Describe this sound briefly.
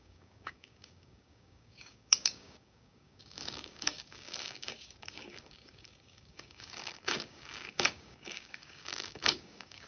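Hands working slime in a glass bowl.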